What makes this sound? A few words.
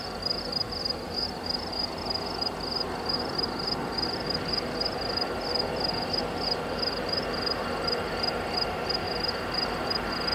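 insects, freight train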